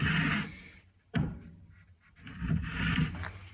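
Hand rubbing and handling a wooden hockey stick: two scuffing rubs with a sharp click between them.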